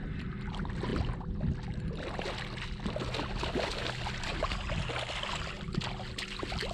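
A hooked redfish thrashing and splashing at the surface of shallow water as it is reeled in, a run of irregular splashes.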